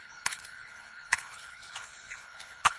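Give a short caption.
Spring-loaded desoldering pump (solder sucker) being cocked and fired at the solder joints of a small circuit board, giving irregular sharp clicks and snaps with small scrapes between them.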